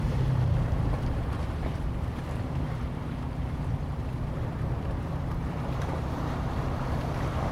南福村, Hsiao Liouciou Island - On the coast
On the coast, Sound of the waves
Zoom H2n MS +XY